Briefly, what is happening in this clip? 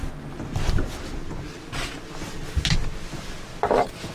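Rummaging through kitchen drawers: a drawer being handled, cutlery and small objects clattering, and about five separate sharp knocks on wood.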